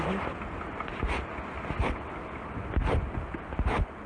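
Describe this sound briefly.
Water swishing in a plastic gold pan as it is swirled and dipped in a tub to wash the lighter gravel off over the riffles.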